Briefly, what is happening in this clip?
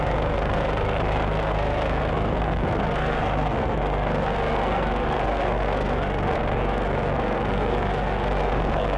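Indoor rental go-kart's engine running loud and steady as the kart is driven at speed, picked up close by a camera mounted on the kart.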